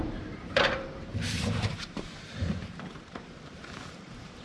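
Hands working the drive belt of a Troy-Bilt Horse tiller onto its rear pulley sheave: a couple of sharp knocks, the loudest at the very start and about a second in, then scraping and rubbing and small clicks from the belt and pulley housing.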